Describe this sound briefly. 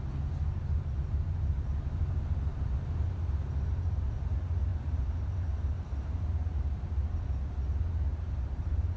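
Inside the cabin of a moving tour bus: a steady low rumble of engine and road noise.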